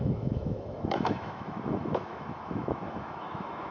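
Four short, sharp knocks about a second apart over a faint outdoor background.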